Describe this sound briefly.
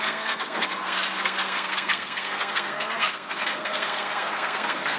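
Rally car engine running hard on a gravel stage, heard from inside the cabin, its pitch stepping up and down with gear changes. A constant hiss of tyres on gravel runs underneath, with many sharp clicks of stones hitting the underbody.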